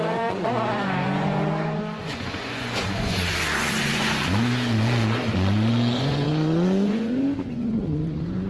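Rally cars at full throttle on a loose-surface stage. The engines rev up through the gears, then a loud rush of tyre noise comes as an Audi quattro coupé rally car passes close, and its engine climbs steadily in pitch as it pulls away, with a gear change near the end.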